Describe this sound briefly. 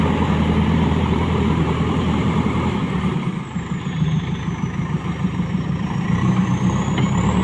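Diesel engine of a JCB backhoe loader running under load as the front bucket pushes and spreads soil.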